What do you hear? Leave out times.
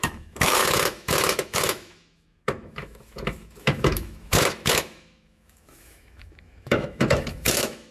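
Air impact wrench hammering 13 mm bolts tight in repeated short bursts, with brief pauses between bolts.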